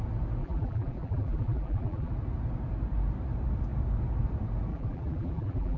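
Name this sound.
car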